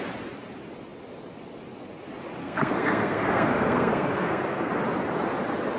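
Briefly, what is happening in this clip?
Sea surf washing onto a sandy beach, the hiss swelling and easing in three slow surges, with some wind.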